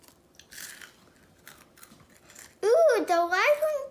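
A child biting and chewing a crisp chocolate wafer, with faint crunches in the first couple of seconds. Near the end a child's voice starts, rising and falling in pitch, and it is the loudest sound.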